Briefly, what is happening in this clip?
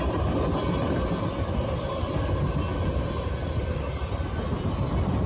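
Freight cars of a long mixed freight train (gondolas, tank cars, boxcars) rolling past, with a steady rumble of steel wheels on rail.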